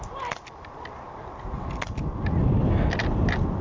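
Two sharp airsoft pistol shots, about a second and a half apart, with a few fainter clicks. A low rumble swells in the second half.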